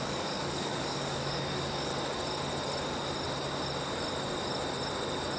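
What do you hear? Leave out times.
Crickets chirping steadily in the grass, a high, evenly pulsing trill over a steady background rush.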